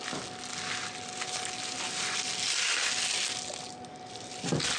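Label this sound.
plastic wrap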